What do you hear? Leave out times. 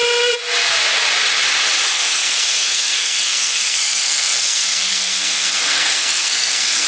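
Hunslet quarry steam locomotive hissing steadily as steam blows off.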